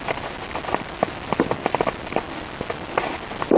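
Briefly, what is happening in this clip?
Chain of small ground fireworks burning.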